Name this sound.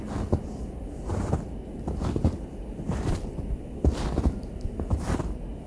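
footsteps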